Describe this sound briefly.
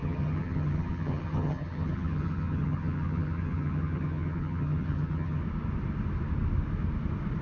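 Steady road noise of a moving car heard from inside the cabin: a low rumble of tyres, engine and wind.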